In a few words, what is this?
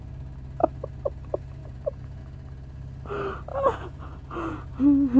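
laughter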